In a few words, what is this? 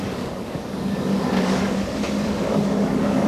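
outboard motor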